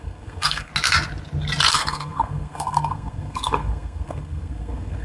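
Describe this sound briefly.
A person chewing food close to the microphone: a few short, irregular crunchy bites with gaps between them.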